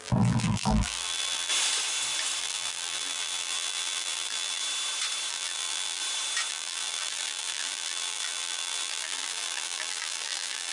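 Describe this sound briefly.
Irregular metallic scraping, clicking and rattling as a steel tool-chest drawer and its slides are worked loose and pried.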